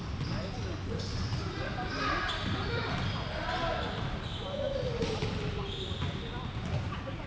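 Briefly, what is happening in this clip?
Volleyball game in a gym hall: a few sharp ball hits and bounces.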